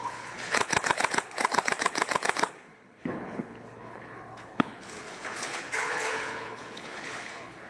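Airsoft gun firing one full-auto burst of about twenty shots, about ten a second, lasting about two seconds. A single sharp snap follows about four and a half seconds in.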